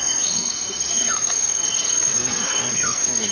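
Rainforest insects droning steadily at a high pitch, with a few short bird chirps and a low voice briefly in the middle.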